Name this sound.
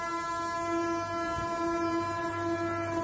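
train horn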